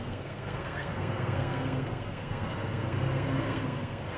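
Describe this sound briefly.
Mack dump truck's diesel engine heard from inside the cab, revving up and dropping back again and again as the driver shifts up through the gears of the Eaton Fuller manual transmission.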